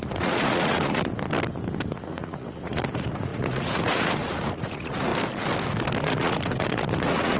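Loud wind buffeting the microphone of a phone carried on a moving motorcycle, with the small motorcycle's engine running underneath.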